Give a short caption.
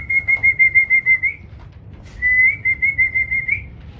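Three loud whistled trills.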